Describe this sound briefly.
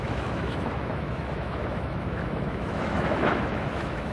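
A ship's engine drones low and steady.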